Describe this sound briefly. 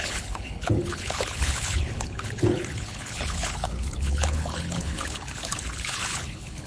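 Water sloshing and dribbling as a soaked, soft sand-cement block is dipped, squeezed and crumbled by hand in a tub of water.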